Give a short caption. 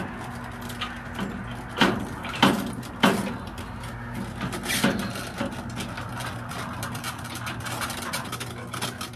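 Plastic water tubing being worked onto the 3D-printed barbed connectors at the ends of PVC downspout hydroponic troughs.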